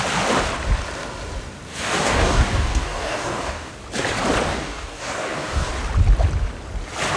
井垵里, Magong City - Small beach
Wave and tidal, Small beach
Zoom H6 + Rode NT4